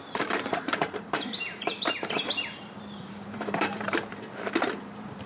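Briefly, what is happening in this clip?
Plastic recoil starter housing being handled and seated onto a Briggs & Stratton 140cc mower engine, with irregular clicks and knocks of plastic against metal.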